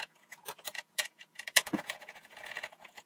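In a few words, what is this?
hand tools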